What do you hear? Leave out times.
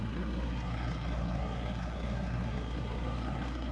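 Engine of a BCS two-wheel walk-behind tractor running steadily under load, driving a Kasava rotary attachment that cuts grass and throws soil into ridges.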